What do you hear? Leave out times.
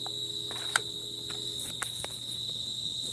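Crickets trilling steadily in one continuous high-pitched tone, over a low steady hum, with a few faint clicks.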